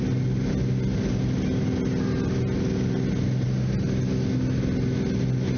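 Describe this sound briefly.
Cessna 172's piston engine and propeller running at takeoff power during the takeoff roll and climb-out, heard from inside the cabin as a steady drone.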